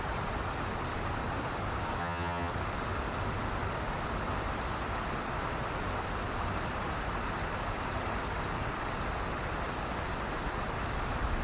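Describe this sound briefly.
Steady rush of water flowing in a small irrigation ditch where two channels meet, with a thin, continuous high-pitched insect trill over it.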